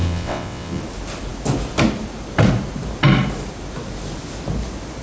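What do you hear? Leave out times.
Irregular knocks and thumps on a wooden stage, about ten of them.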